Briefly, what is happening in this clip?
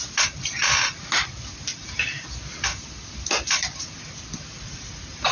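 Kitchen handling noises.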